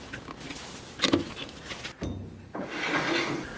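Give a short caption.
Scattered light clicks and knocks of metal lathe parts being handled and tightened as the tailstock is locked and a drill bit fitted in place of the centre.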